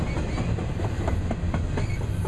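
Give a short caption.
Loaded double-stack container well cars rolling past: a steady heavy rumble of steel wheels on the rails with clatter from the trucks.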